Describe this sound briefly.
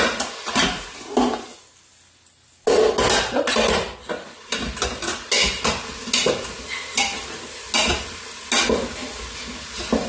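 A wooden spoon stirring chopped cauliflower and vegetables in a stainless steel Instant Pot inner pot.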